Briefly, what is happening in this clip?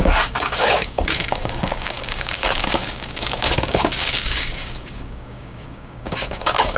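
Trading-card pack wrappers being torn open and crinkled, with a run of irregular sharp rips and rustles.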